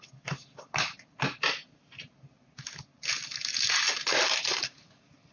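Trading cards being handled: a few light clicks and snaps, then about a second and a half of crinkling and tearing as a card pack wrapper is opened or crumpled.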